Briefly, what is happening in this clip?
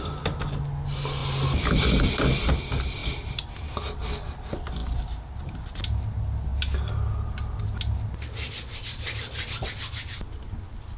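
Rubbing and scraping as hands work metal bathtub faucet trim and valve parts.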